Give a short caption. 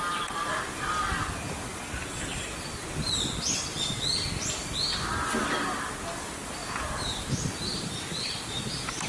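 Birds calling outdoors: harsh crow-like caws a couple of times and a run of short high chirps from small birds, over a steady low background rumble, with a few sharp knocks.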